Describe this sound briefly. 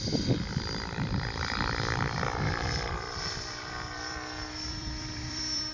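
Mikado Logo 800 Xxtreme electric RC helicopter flying overhead: a rotor and motor drone whose pitch glides up and down as it manoeuvres.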